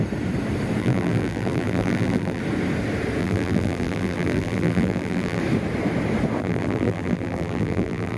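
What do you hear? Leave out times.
Steady rumble and buffeting of wind on the camera's microphone outdoors, with street ambience under it.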